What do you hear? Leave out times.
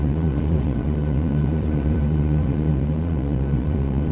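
Steady cabin noise of a Boeing 737-600 in flight, heard beside the wing: the low rumble of the CFM56-7B turbofan engines and airflow.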